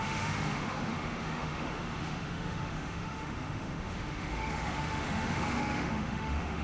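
Steady road traffic on a busy city street: vehicles running past in a continuous wash of noise.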